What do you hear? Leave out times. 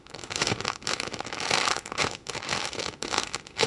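Clear plastic bag crinkling as a packaged croissant squishy is handled and turned over in the hands.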